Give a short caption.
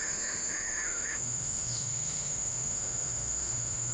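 Forest insects singing in one steady high-pitched drone.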